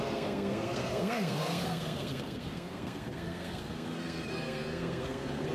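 Sport motorcycle engine running under throttle during a wheelie. Its pitch rises and drops back in one quick blip about a second in, then holds fairly steady.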